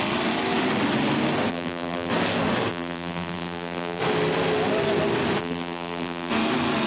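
Several full-size demolition derby cars' engines running loud together, their pitch rising and falling as the drivers rev and manoeuvre.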